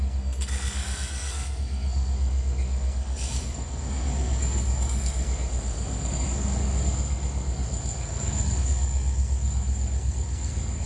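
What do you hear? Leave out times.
Union Pacific diesel locomotives rolling slowly past at close range: a deep steady engine rumble with the wheels running on the rails, a thin high squeal throughout and a few sharp clacks from the wheels.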